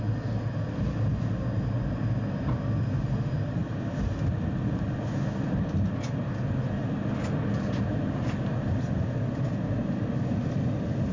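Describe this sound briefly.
Steady running noise of a 71-931M Vityaz-Moskva tram in motion, heard from inside the car.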